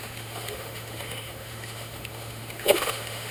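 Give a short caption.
Shallow sea water lapping and trickling among shoreline rocks.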